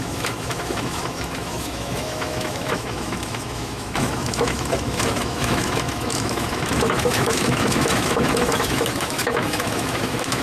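Off-road vehicle driving slowly along a rutted dirt track, its engine humming low under a stream of rattles and knocks from the body and suspension over the bumps. The knocking gets busier and louder about halfway through.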